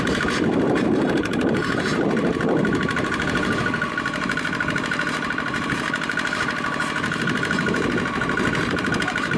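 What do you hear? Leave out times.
Single-cylinder diesel engine of a two-wheel walking tractor running steadily under load as it pulls a trailer of rice sacks through deep mud, with a fast, even beat.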